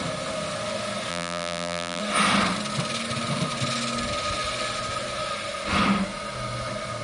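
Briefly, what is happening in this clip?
LSWR Beattie 2-4-0 well tank steam locomotive hissing steadily with steam.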